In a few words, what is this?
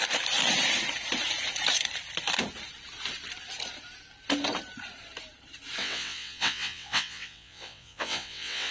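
chopping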